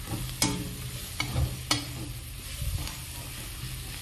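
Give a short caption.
Onion-tomato masala sizzling as it fries in a metal kadai, stirred with a spatula that scrapes and knocks against the pan now and then.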